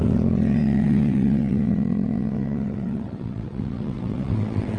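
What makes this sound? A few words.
motorcycle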